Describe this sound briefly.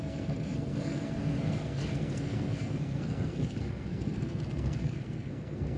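Car driving at highway speed, heard from inside the cabin: a steady engine and tyre hum with a few faint ticks.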